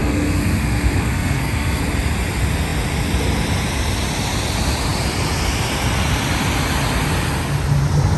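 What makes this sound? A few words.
vehicle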